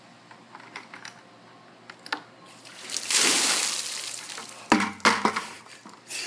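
A bucket of ice water poured over a person's head, splashing down onto the pool deck for about a second and a half. This is followed by a few sharp knocks, and then a second big splash near the end as a body goes into a swimming pool.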